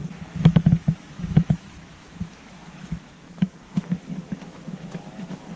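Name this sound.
footsteps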